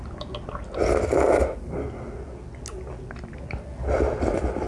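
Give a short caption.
Close-up eating sounds of a bowl of cheese ramen: chewing, and slurps of broth off a ceramic spoon.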